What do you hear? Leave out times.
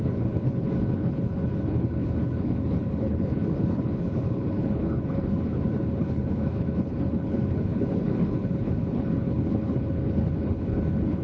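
Cabin noise of a Boeing 737-800 climbing after takeoff, heard from a seat over the wing: a steady roar of its CFM56-7B engines and the airflow.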